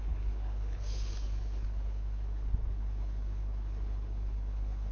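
Steady low electrical hum, with a brief hiss about a second in.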